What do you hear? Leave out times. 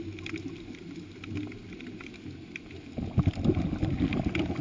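Scuba diver's breathing heard underwater.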